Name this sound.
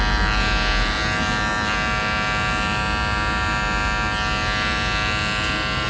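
hair trimmer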